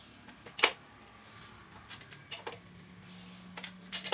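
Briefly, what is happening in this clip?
A handful of short taps and knocks from a ruler and marker against a whiteboard as lines are ruled.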